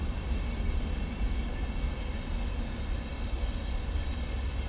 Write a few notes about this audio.
Trains manoeuvring between Helsinki main station and Pasila on 26.10.2015, around 20:00h. Recorded with a LOM stereo pair of Omni microphones and (separate file but simultaneously) an Electrosluch 3 to record electrostatics. Minimal editing done, no cutting.